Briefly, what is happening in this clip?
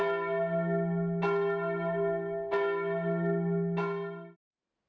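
A church bell tolling.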